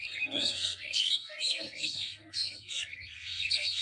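Many small birds chirping and chattering at once, a dense run of quick overlapping calls with no break.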